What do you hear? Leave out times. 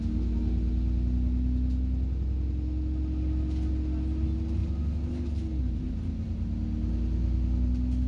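ADL Trident 2 double-decker bus's diesel engine heard from inside the lower-deck cabin. It hums loud and low, its note rising and falling several times as the bus accelerates and eases off.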